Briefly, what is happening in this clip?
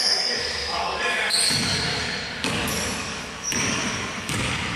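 Ball bouncing on a hardwood basketball court with short sneaker squeaks and players' voices, echoing in a large gym.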